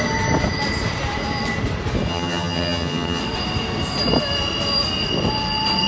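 Union Pacific double-stack well cars rolling past, their steel wheels squealing steadily in several high tones over a low rumble, with a few sharp knocks from the wheels and couplings.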